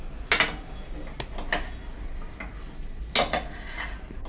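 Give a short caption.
Steel spoon stirring chicken pieces in a metal pot, clinking and scraping against the pot's sides several times.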